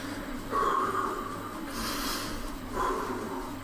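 A man breathing heavily from exertion while pedalling an exercise bike, with a few loud, noisy breaths through the nose and mouth.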